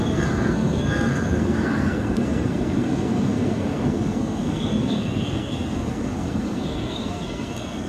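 A low, even rumble that slowly fades, with bird calls over it: a few early on and more about halfway through.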